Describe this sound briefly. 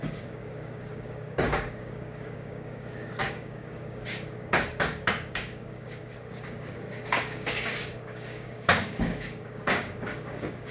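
Scattered knocks and clunks of a toilet partition panel being handled and set into place.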